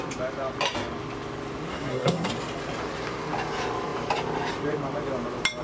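A dosa sizzling steadily on a hot flat griddle (tawa), with a few sharp metal clicks and scrapes of a spatula against the griddle and a quick run of taps near the end.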